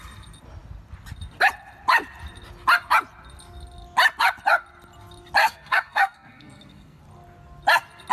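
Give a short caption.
Dog barking in short, sharp yips while playing with a puppy: about sixteen quick barks, mostly in bursts of two or three.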